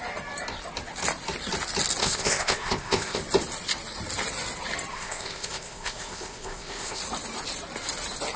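Metal chain dog leads clinking and footsteps on paving stones as two large dogs are walked, with a cluster of clicks and rattles from about one to three and a half seconds in.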